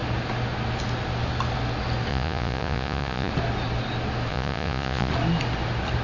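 Steady background hum and rumble, with a faint click about a second in.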